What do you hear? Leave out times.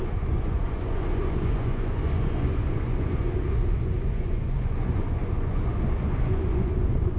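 Steady rumble and rattle of a bicycle rolling over street pavement, heard up close.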